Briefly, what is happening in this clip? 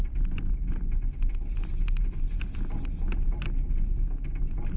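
Suzuki Grand Vitara driving along a rough grassy green lane: a steady low rumble from the engine and tyres, with wind buffeting the microphone and frequent small knocks and clicks from the rutted track.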